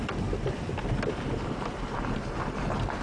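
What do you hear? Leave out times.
Car rolling slowly over an unpaved, stony road, heard from inside the cabin: a steady low rumble of engine and tyres with scattered sharp clicks of stones under the wheels.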